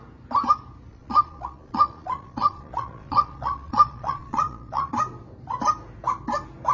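White-breasted waterhen (chim quốc) calling: a long, unbroken run of short, evenly repeated calls, about two to three a second, over a faint steady low hum.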